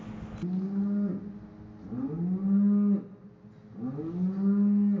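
Holstein dairy cattle mooing: three long moos about two seconds apart, each rising in pitch and then held. A steady hum stops abruptly under a second in.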